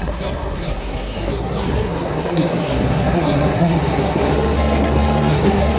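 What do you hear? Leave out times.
Scania L94UB single-deck bus heard from inside the rear of the saloon.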